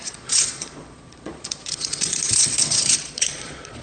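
A handful of cupronickel 50p coins clinking against each other as they are thumbed through by hand: a short clink about half a second in, then a quick run of clinks from about one and a half seconds in, loudest partway through.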